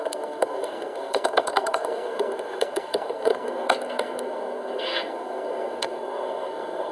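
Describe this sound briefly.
Computer keyboard keystrokes.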